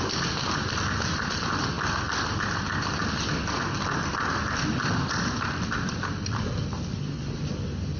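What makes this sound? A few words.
applause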